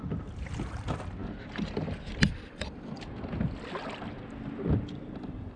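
Scattered knocks and bumps of handling on a fishing kayak over wind and lapping sea water, with one sharp knock about two seconds in.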